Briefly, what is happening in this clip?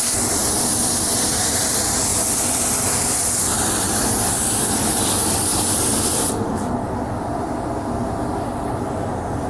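Automotive paint spray gun with a 1.3 nozzle spraying a coat of HS clear coat diluted 10%: a loud steady hiss of air and atomised lacquer that swells and fades slightly as the gun sweeps.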